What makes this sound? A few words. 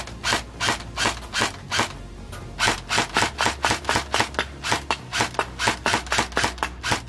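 airsoft gun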